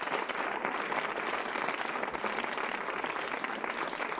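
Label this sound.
audience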